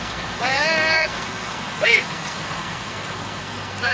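A sheep bleating once, a call that rises then holds. About a second later comes a brief, sharp high-pitched squeal that falls steeply. A steady low rumble runs underneath.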